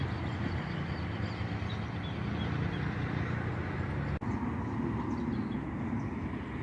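Riverside outdoor ambience: a steady low rumble with faint bird chirps over it, the background changing abruptly about four seconds in.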